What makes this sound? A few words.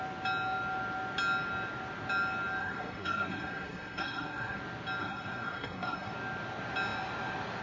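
locomotive bell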